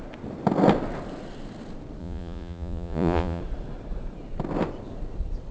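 Three distant explosions from airstrikes, each a single sudden blast, about half a second in, about three seconds in and about four and a half seconds in.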